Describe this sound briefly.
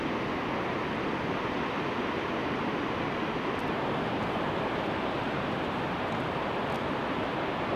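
Steady rush of a large waterfall plunging into a rocky gorge, an even wash of falling water that does not change.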